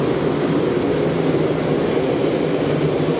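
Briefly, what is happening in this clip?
Forced-air gas forge running: a steady rushing noise from the burner and its high-pressure blower, even in level throughout, with a faint low hum underneath.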